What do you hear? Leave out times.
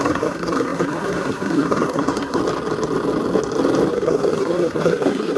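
Liliput H0 BR 45 model steam locomotive running slowly on the track: a steady whirr from its small electric motor and gearing.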